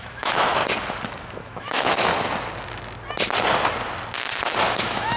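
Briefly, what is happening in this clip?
Consumer fireworks going off in quick succession: repeated sharp bangs and crackling bursts.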